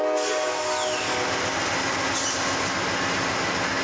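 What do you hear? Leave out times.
Amtrak diesel-hauled passenger train with bi-level cars rolling past the platform: a steady rumble of the locomotives and wheels on the rails.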